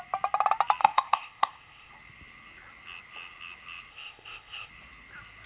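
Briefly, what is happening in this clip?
Night ambience.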